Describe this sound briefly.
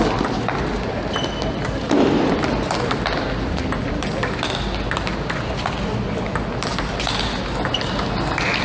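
Table tennis rally.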